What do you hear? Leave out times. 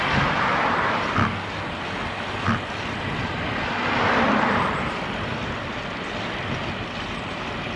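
Steady wind rush on an action camera carried on a moving road bike.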